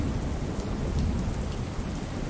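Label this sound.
rain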